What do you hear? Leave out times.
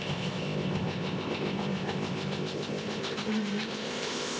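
Heavy Super Stock pulling tractor's turbocharged engine running flat out under load while pulling the sled, its pitch climbing slowly.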